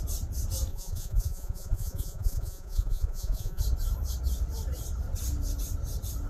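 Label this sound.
hand rubbing skin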